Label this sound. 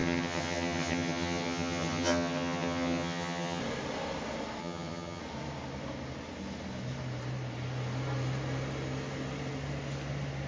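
truck engine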